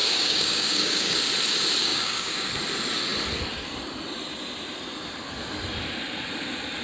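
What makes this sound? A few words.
frying food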